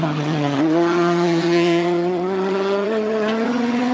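Autocross buggy engine running hard at high revs, heard after the car has gone out of view. Its pitch steps up about a second in, then climbs slowly as it accelerates down the track.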